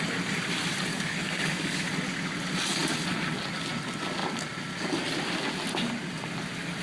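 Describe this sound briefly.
A 4x4's engine running slowly with a steady low hum as the vehicle creeps down a rutted dirt track, with scattered crunches and cracks.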